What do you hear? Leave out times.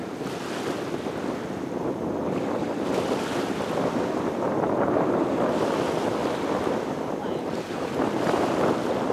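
Small waves washing onto a shallow sandy shoreline.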